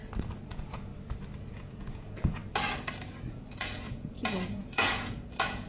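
Metal spoon scraping and clinking against a ceramic plate as chopped vegetables are pushed off it into a bowl. It is faint small ticks at first, then about five short, sharper scrapes in the second half.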